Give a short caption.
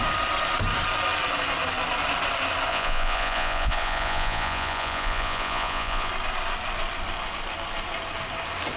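Steady mechanical whirring with a motor-like tone that slides up and down, broken by a few sharp metal clanks as an engine block hanging on a hoist is fitted to an engine stand.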